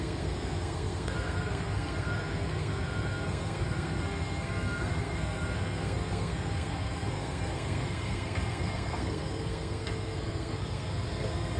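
Komatsu PC490HRD-11 high-reach demolition excavator's diesel engine running with a steady low drone, under hydraulic load as the arm picks up a demolition shear on its quick coupler.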